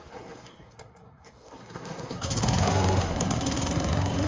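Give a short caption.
Petrol walk-behind lawn mower engine starting.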